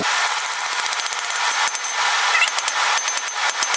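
Ball-pein hammer striking a hot square steel bar on an anvil in a quick, irregular run of sharp metallic blows. A faint high ring comes through near the end.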